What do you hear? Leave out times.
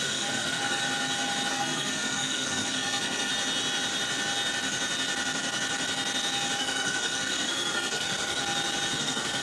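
A steady machine drone with several high, unchanging whining tones over a constant rushing noise.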